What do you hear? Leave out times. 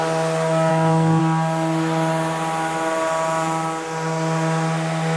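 Random orbital sander with 100-grit paper sanding the epoxy coat on a wooden kayak hull, together with the dust-extraction vacuum running through its hose: a steady motor hum with a strong low tone.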